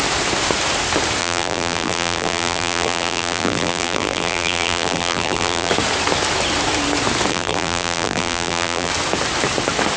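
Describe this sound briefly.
Steady patter of rain.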